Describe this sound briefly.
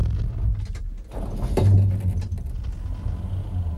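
Pickup truck being boarded and started.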